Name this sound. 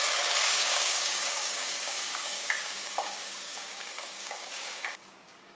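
frying food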